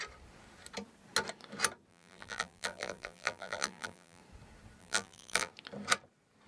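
Adjustable wrench clicking and clinking against a nut and washer on a steel threaded rod as the nut is tightened: irregular sharp metallic ticks, about two a second, with a short pause near the end.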